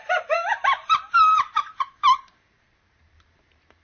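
A woman's high-pitched giggling laughter in quick peals that rise and fall, stopping about two and a half seconds in.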